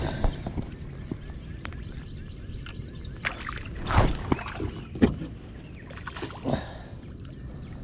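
Handling noises aboard a fishing kayak: scattered knocks and bumps against the hull, the loudest about four and five seconds in, over a steady low rumble.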